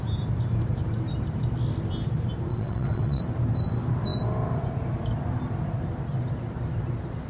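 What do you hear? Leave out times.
Steady low outdoor rumble, with faint, short, high-pitched chirps of small birds through the first two-thirds.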